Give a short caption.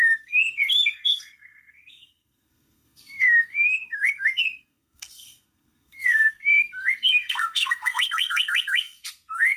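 White-rumped shama singing vigorously in separate phrases: whistled slurring notes and long, fast trills of rapidly repeated notes, with short pauses between the phrases.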